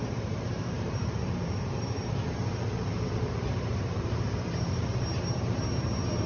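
Steady hum of jet aircraft engines running on the airport apron, heard through the terminal's window glass, with a thin high whine held throughout.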